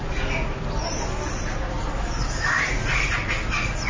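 Newborn macaque giving short, high squeaks in scattered bursts, clustered near the end, over a steady low background rumble.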